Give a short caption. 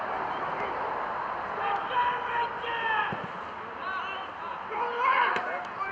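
Voices shouting and calling across an outdoor gridiron field.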